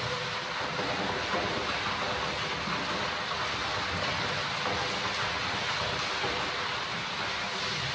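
Continuous splashing of water in a plastic kiddie pool as a gorilla spins and slaps through it, a steady wash of spray.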